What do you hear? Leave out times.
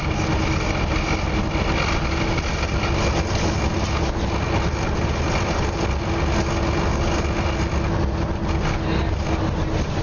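Scania OmniCity double-decker bus heard from inside the passenger saloon while under way: a steady, loud, low diesel engine drone mixed with road rumble.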